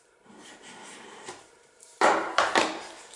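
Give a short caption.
A small cardboard earbuds box being opened by hand: scattered scrapes and rustles.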